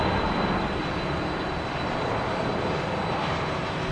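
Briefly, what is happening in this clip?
Boeing 747-400's four jet engines at taxi power as the jumbo taxis close past: a steady rush with a thin high whine.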